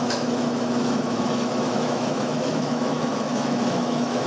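Electric meat grinder motor running steadily with an even hum and a faint high whine, while ground meat is pushed through the stuffing tube into a sausage casing.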